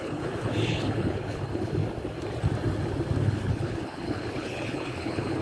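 Inline skate wheels rolling over wet asphalt and concrete: a steady rumbling hiss.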